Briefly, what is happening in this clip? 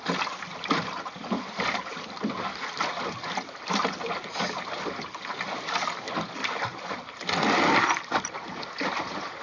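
Water splashing and slapping against the hull of a small plywood Goat Island sailing skiff under way, in short irregular slaps over a steady rush of water.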